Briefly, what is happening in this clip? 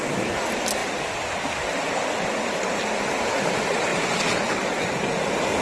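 Small sea waves breaking and washing over a flat shelf of dead coral rock, a steady rush and fizz of water as the rising tide spills across the reef.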